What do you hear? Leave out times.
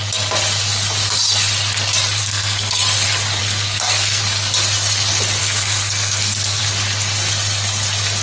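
Cubed potatoes and carrots sizzling steadily in hot oil in a wok, being lightly pre-fried.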